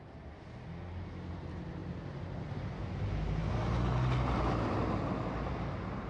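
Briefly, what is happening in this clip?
A road vehicle passing by.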